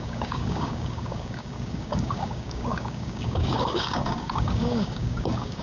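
Scattered sharp knocks and clatter as a landing net and rod are handled in a Sun Dolphin Pro 120 fishing boat, over a steady low hum.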